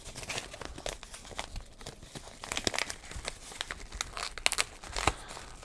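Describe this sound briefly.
Plastic packaging crinkling and rustling as a small parcel is opened by hand.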